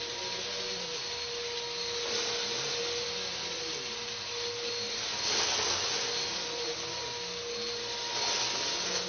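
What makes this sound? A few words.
vacuum cleaner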